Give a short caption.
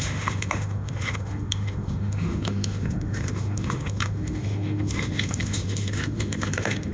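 A pit bull–type dog gnawing a hard white chew bone: irregular crunching and clicking of teeth on the chew.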